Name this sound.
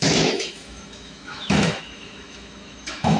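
electrical wire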